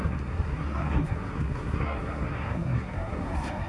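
Pipistrel Virus light propeller aircraft flying past overhead, its engine and propeller making a steady drone over a low rumble.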